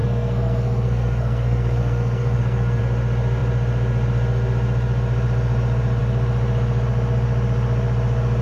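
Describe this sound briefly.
A heavy engine running steadily at one speed, with a deep constant hum.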